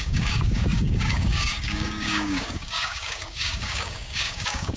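Cow being milked by hand: milk squirting into a metal pail in short hissing spurts, about two to three a second. A low rumble fills the first second and a half, and a brief low tone sounds about two seconds in.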